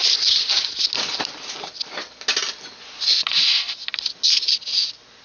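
Irregular rustling and light scraping handling noise on the microphone, loud and uneven, stopping abruptly about five seconds in.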